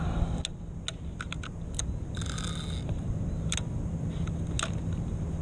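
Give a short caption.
Scattered sharp clicks and ticks from a spinning reel and rod being handled while line is pulled off the spool by hand.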